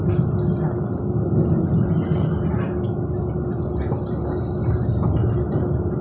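ČD Railjet passenger train running at speed, heard from inside the coach: a steady low rumble with a faint steady hum over it.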